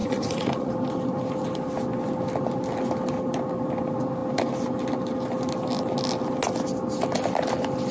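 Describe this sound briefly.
Handling noise from a clear plastic crossbody bag and a fabric webbing strap: light crinkling and small scattered clicks.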